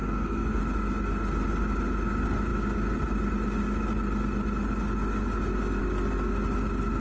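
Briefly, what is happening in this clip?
2012 Yamaha V Star 950's V-twin engine running at a steady cruise, its pitch holding level, with wind rumbling on the crash-bar-mounted action camera's microphone.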